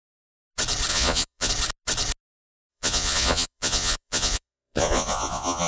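Scratchy strokes of writing on paper in short bursts with dead silence between them, starting about half a second in. There are three quick strokes, a pause, three more, then a longer stroke near the end.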